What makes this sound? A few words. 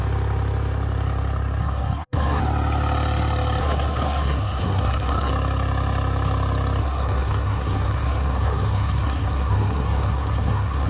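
tractor engine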